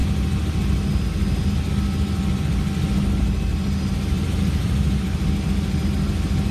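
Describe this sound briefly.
Helicopter engine and rotor noise heard on board in flight: a loud, steady drone with a faint whine held at a constant pitch.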